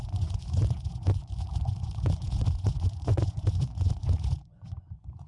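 Wind buffeting the microphone of a mountain bike rider on a fast descent, with frequent sharp knocks and rattles as the bike runs over the rough dirt trail. The rush drops off abruptly about four and a half seconds in.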